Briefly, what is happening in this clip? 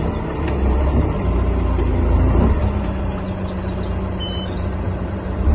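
Merlo telehandler's diesel engine running steadily.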